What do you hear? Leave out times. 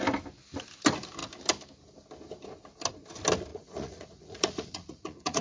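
Irregular small clicks, taps and scrapes as a wire is worked into a DIN-rail time relay's screw terminal and the terminal is tightened with a small screwdriver.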